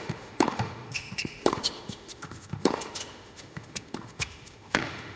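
Tennis rally on an indoor hard court: sharp racquet strikes and ball bounces about every second, with short high squeaks from players' shoes between the hits.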